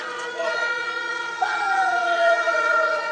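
A vehicle horn held down continuously, a steady two-note chord, with people shouting over it; one long shout falls in pitch through the second half.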